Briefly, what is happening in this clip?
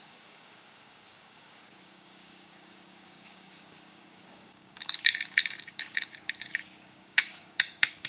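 Hard objects clicking and tapping sharply. A dense spell of quick clicks comes first.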